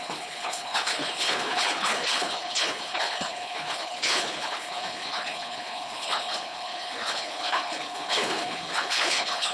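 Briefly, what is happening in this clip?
Irregular knocks, clicks and rattles over a steady high hum.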